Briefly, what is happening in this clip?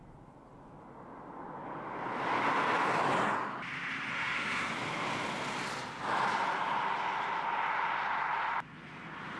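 Opel Insignia GSI driving by: engine and tyre noise swells as the car approaches and passes, over a run of shots that cut off abruptly one after another. Later on the engine note climbs as the car accelerates.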